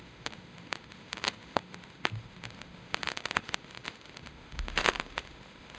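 Surface-noise crackle: sparse sharp pops and clicks over a faint steady hiss and low hum, with a denser cluster of crackles about four and a half seconds in.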